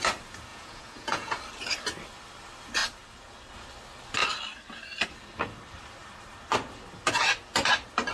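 A spoon scraping and clinking against a skillet as chopped vegetables are stirred and turned, in irregular knocks and short scrapes, the loudest about halfway through.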